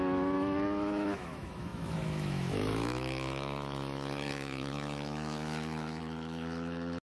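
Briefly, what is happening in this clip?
A short burst of static hiss.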